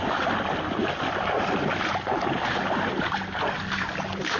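Legs wading through shallow water: irregular sloshing and splashing, with one louder splash near the end.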